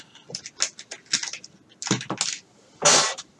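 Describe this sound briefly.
Rummaging through a supply of heat-shrink tubing and small parts: a scatter of light clicks and rattles with a couple of short rustles.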